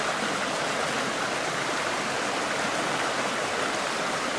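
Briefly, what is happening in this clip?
A small rocky stream rushing over a shallow cascade, a steady hiss of running water.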